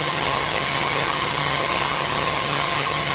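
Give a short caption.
Electric tilt-head stand mixer running at a steady speed, its motor whining as the beater mixes cake batter in the stainless-steel bowl.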